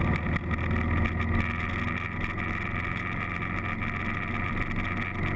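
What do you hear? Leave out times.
Honda CRF1000L Africa Twin's parallel-twin engine running steadily at cruising speed on the road, with wind rush over the microphone.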